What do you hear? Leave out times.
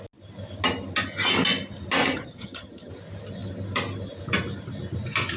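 Irregular clicks and short clattering knocks over a faint low hum.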